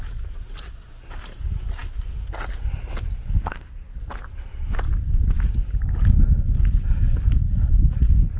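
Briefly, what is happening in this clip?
Footsteps on dry grass and stony ground, a steady run of short crunching steps, over a low, gusting rumble of wind on the microphone.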